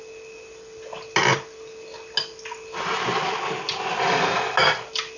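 Tableware sounds during a meal: a few sharp clicks of a spoon and dishes, a rustling scrape about two and a half seconds in and a louder knock near the end as the plate is handled, over a steady faint hum.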